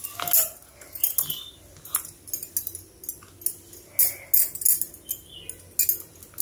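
A metal spoon scraping and tapping as a crumbly filling is dropped onto rolled dough in a plastic karanji mould, then fingers pressing and spreading it: a few short, scratchy clicks and scrapes at irregular intervals.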